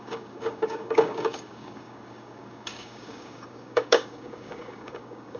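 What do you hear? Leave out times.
Screwdriver backing out the metal screws that hold the stand base of an all-in-one PC: a string of sharp clicks and light ticks as the driver turns, slips on the screw heads and the screws come loose.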